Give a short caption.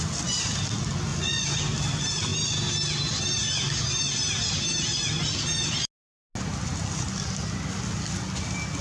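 Rapid high chirping calls, many short rising-and-falling notes overlapping, over a steady low rumble.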